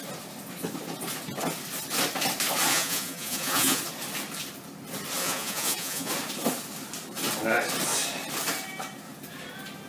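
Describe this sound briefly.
Cardboard box being opened: packing tape cut and torn and cardboard flaps pulled back, a series of sharp rips and knocks over rustling.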